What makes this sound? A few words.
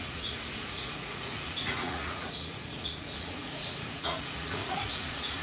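sunbird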